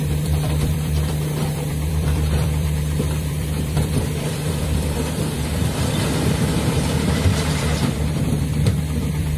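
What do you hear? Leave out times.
Hino 500 dump truck's diesel engine running steadily while the hydraulic hoist raises the tipper body to dump its load of fill.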